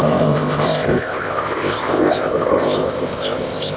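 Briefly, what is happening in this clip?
Steady rush of water in an inflatable hot tub, with small birds chirping over it.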